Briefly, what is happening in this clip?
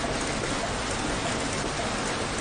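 Heavy rain pouring steadily.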